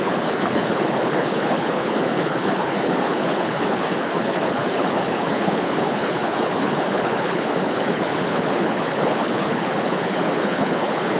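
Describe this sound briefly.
Whitewater of a river standing wave rushing steadily close by, an even noise of churning water.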